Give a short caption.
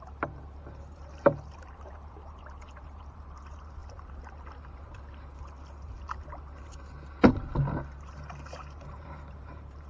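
Irregular sharp knocks and small splashes as a fishing net with a lead-weighted rope is paid out over the side of a small wooden boat into the water, over a steady low hum.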